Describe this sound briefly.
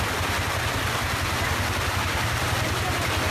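ATV engine running at low speed under the steady rush of a shallow stream it is fording.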